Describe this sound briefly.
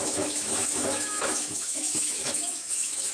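Cold tap water running from a kitchen faucet over hard-boiled eggs in a plastic colander in a stainless steel sink, with a few light knocks as the eggs are turned by hand. The water is cooling the eggs so the shells come off well.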